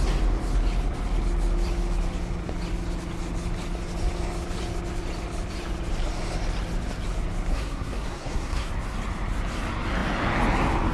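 Street traffic: a passing car's tyre and engine noise fades out at the start, a low steady engine hum runs through the middle, and another car passes near the end.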